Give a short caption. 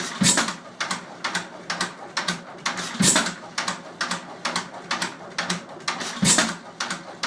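United 2 HP hit-and-miss gas engine running with no load.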